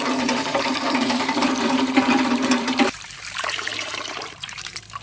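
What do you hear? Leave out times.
Water from a hand pump gushing into a steel bowl.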